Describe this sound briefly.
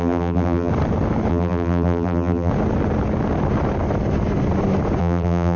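Bajaj Dominar 400's single-cylinder engine running at a steady highway cruise under heavy wind rush on the microphone.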